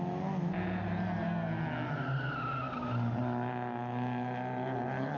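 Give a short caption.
Rally car engines revving hard through the gears, their pitch climbing and dropping again and again as the cars brake, slide through a corner and accelerate away.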